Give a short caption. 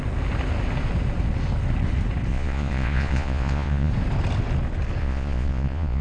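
Wind buffeting the microphone of a camera riding on a moving mountain bike: a steady, loud, low rush over the rumble of the ride.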